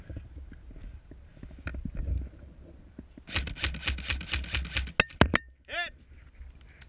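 Airsoft electric rifle firing a rapid string of sharp clacking shots, about seven a second for two seconds. Before it there is rustling and gear handling, and after it a short sweeping squeak.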